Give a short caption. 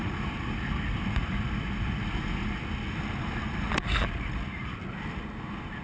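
Wind rushing and buffeting over the camera's microphone as a paraglider flies.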